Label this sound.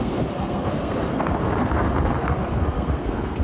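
wind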